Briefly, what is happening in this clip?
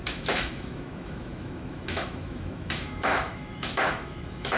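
Kitchen knife chopping an apple on a cutting board.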